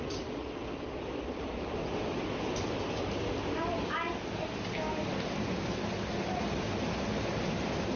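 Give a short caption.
Steady hiss of rain and small hail falling outside.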